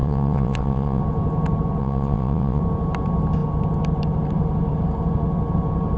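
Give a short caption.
Fishing boat's engine running steadily, a constant low drone.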